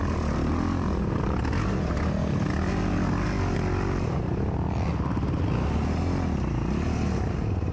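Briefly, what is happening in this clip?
Yamaha YFZ450R sport quad's single-cylinder four-stroke engine at race pace, its pitch rising and falling over and over as the throttle is worked.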